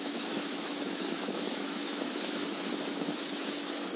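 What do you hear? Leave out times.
Motorboat engine running at a steady speed, a constant even hum, over a steady hiss of water and wind.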